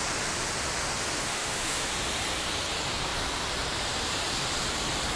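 Steady rushing of white water: the Vésubie river running through its rocky gorge, with a waterfall spilling in beside the bridge. A few soft bumps come in the second half.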